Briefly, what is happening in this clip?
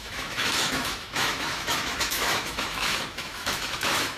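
Hands rustling through hair as perm rods are pulled out and the set curls are loosened: a run of short rustles and scrapes.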